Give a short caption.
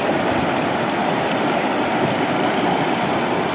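Steady rush of a shallow river running over stones and small rapids.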